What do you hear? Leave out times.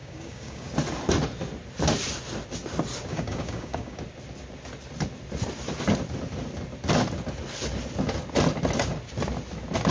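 The sheet-metal tear strip of a soldered ammunition tin being peeled around the lid by gloved hands: irregular crinkling, snaps and clicks of bending tin, with knocks as the tin is handled.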